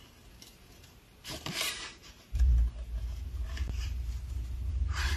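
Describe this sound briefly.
Small scissors snipping through cardstock in short, scattered cuts while fussy cutting around a scalloped oval and flower.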